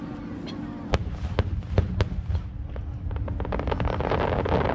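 Aerial fireworks shells bursting: about five sharp booms in the first half, followed by a rapid crackling that grows denser near the end.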